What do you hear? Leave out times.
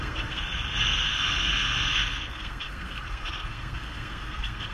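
Wind rushing over the microphone in paraglider flight, a steady airy rush.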